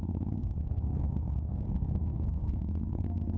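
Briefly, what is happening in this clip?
Motorcycle engine running under way, close up. Its pitch climbs and drops several times as the bike is worked through the gears.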